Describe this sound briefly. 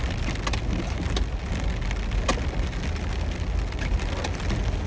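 Heavy rain on a moving vehicle, heard from inside the cab, over the low rumble of the engine and tyres on a wet dirt road.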